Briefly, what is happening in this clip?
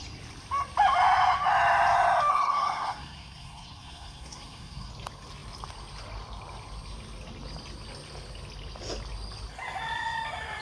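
A rooster crowing.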